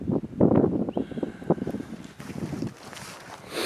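Wind buffeting the microphone: an uneven low rumble in gusts, strongest in the first couple of seconds and easing later, with a short hissing rustle near the end.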